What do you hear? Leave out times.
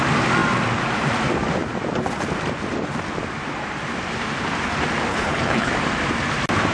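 Steady wind rush on the microphone of a moving cargo tricycle, mixed with tyres hissing through wet slush on the road.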